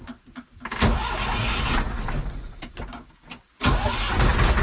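Fishing boat's engine being started: it fires about a second in, falls away after a couple of seconds, then catches again near the end and settles into a steady low running.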